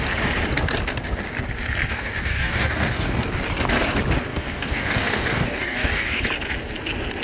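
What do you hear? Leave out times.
Trek Fuel EX 7 mountain bike riding fast downhill on dirt singletrack: tyre noise and many small rattles and clicks from the bike over bumps, under heavy wind buffeting on the microphone.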